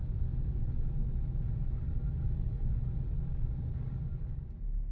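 Steady low engine and road rumble inside the cab of a Mercedes Vito van while it drives along at speed.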